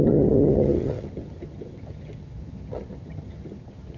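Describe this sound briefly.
Wind buffeting the microphone.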